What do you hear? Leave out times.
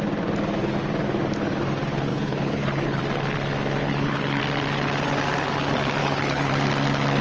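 Helicopter overhead.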